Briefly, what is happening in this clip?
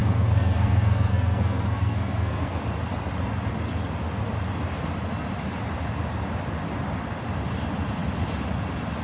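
A diesel freight locomotive passing close.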